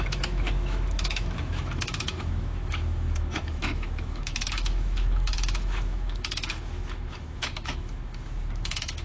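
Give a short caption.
Socket ratchet wrench clicking in repeated short runs, with brief pauses between them, as the wheel's lug nuts are run down and snugged hand-tight before final torquing.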